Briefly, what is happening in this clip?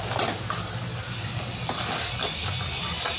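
Light, scattered metallic clicks and clinks of a steel engine timing chain being handled on its sprocket, over a steady low hum.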